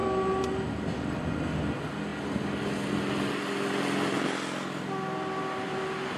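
MBTA commuter train's horn sounding a short chord blast at the start and a second blast about four and a half seconds in, over the steady rumble of the diesel-hauled train rolling away.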